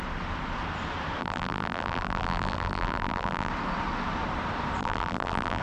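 Steady outdoor rumble with a faint constant hum, and a few faint high chirps.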